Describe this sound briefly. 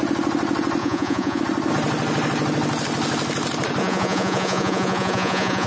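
Engine driving a hydraulic log splitter's pump, running steadily with a regular pulsing beat.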